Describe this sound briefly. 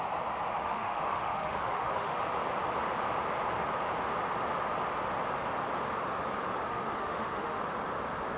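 N700A-series Shinkansen bullet train running over a steel truss bridge at speed.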